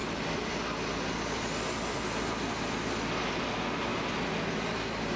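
Hitachi Zaxis 250LCN excavator's diesel engine running steadily.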